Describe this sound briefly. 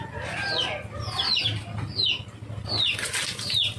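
Chickens clucking, with many short, high, falling chirps repeating throughout. A few sharp knocks and splashes from the motorcycle washing come through.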